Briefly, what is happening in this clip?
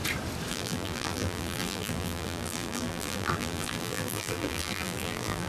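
Clear glitter slime packed with silver glitter and star sequins being kneaded and stretched by hand, making irregular sticky clicks and pops.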